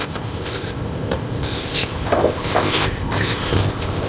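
A page of a hardcover picture book being turned by hand: soft rubbing and swishing of paper, with a light tap about a second in.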